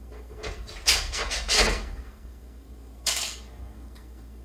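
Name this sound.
impact driver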